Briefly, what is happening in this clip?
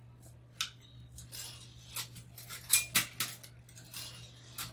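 Coins fed into a Coca-Cola vending machine's coin slot, clinking and rattling through the coin mechanism in three short clusters, over a low steady hum.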